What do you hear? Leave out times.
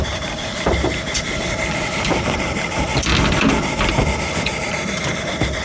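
Perseus toy steam engine running steadily as it drives a Tinker Toy windmill by a belt, a steady whine under it, with a few sharp knocks.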